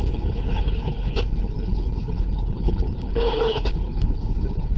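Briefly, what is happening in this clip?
Vehicle engine idling with a steady low rumble, heard from inside the cab.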